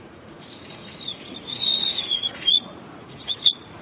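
Writing on a board: a high, scratchy squeaking that starts about half a second in and carries thin squeals for about two seconds, then two short squeaks near the end, as Hebrew letters are written out.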